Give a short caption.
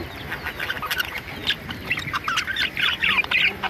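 A cage of budgerigars chirping and chattering, many short high calls overlapping without a break, with a few sharp clicks among them.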